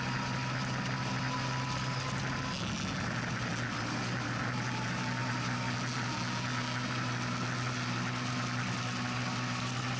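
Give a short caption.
Can-Am Maverick Turbo side-by-side's turbocharged Rotax V-twin running steadily under load, heard from onboard.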